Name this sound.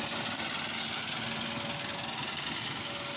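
train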